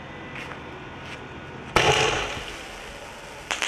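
Sony 'Golden Tree' sky shot firework: the fuse sputters faintly, a sudden loud report about two seconds in as the shell goes up, then near the end it bursts into a sustained crackling shower.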